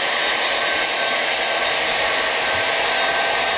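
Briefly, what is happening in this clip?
Sound decoders in HO-scale MTH SD70M-2 diesel models playing the drone of an EMD two-stroke V16 prime mover through their small speakers, a steady hissy running sound, mixed with the train rolling on the track. A few brief faint tones come and go.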